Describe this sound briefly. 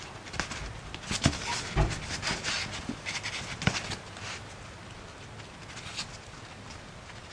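A slice of soft white bread being pressed into a plastic bear-shaped mould and peeled away by fingers.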